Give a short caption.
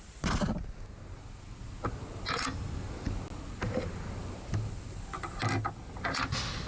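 Hard plastic clicks, knocks and scrapes as a black plastic roof-rail base is handled and pressed onto a truck roof.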